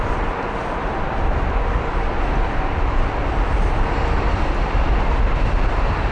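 Steady city-street background noise: a low rumble of traffic with a faint steady hum.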